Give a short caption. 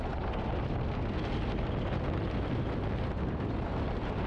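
A Philadelphia Toboggan Coasters wooden roller coaster train running at speed over its wooden track, with a steady, heavy rumble and wind rushing over the microphone.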